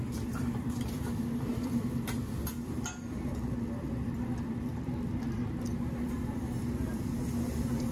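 Steady hum of the hibachi grill's exhaust hood, with one constant low tone, under a few sharp metal clicks and clinks from the chef's spatula on the steel griddle and cutlery on plates, the clearest between about two and three seconds in.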